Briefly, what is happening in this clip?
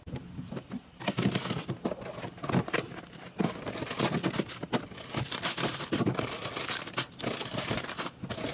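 Plastic snack packaging crinkling and rustling as items are handled and packed into a fridge, broken by many short clicks and knocks of bottles, cans, cartons and plastic shelf parts being set down and moved.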